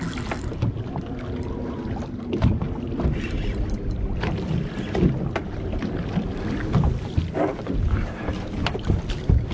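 Wind on the microphone over a steady low rumble of water and boat. About nine and a half seconds in there is a loud splash as a hooked tripletail thrashes at the landing net and gets out of it.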